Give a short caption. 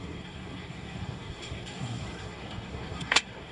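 Steady low rumble of street traffic.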